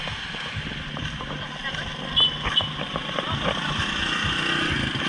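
Outdoor street ambience on a walkway: scattered footsteps, a steady rumble of traffic and faint voices of people walking nearby. A short high chirp sounds about two and a half seconds in, and the murmur of voices grows louder near the end.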